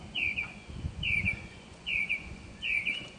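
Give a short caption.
Songbirds singing, a run of quick repeated chirps and trills one phrase after another, with a few low thuds from work on the boat mixed in.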